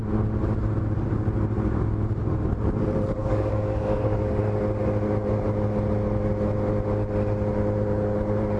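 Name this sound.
motorcycle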